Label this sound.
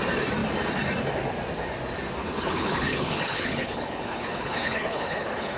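passenger train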